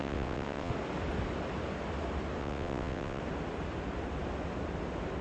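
Fast, silt-laden river in full flood: a steady rush of turbulent water with no breaks.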